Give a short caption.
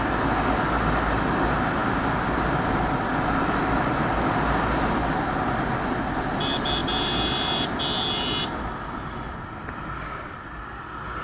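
Bajaj Pulsar motorcycle riding at speed: engine and heavy wind rush on the handlebar-mounted camera.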